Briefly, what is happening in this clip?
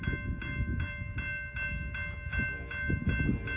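Railroad crossing bell ringing steadily.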